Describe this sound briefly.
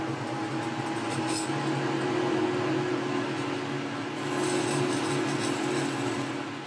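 Boxford metal lathe running and taking a facing cut on a metal workpiece, a steady machine hum with the hiss of the cutting tool.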